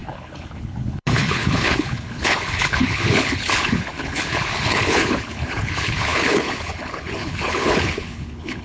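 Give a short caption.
Muddy ditch water scooped up with a basin and thrown out, making repeated irregular splashes; the water is being bailed out of the channel to get at the fish.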